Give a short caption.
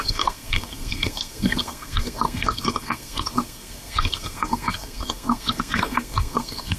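Computer keyboard being typed on.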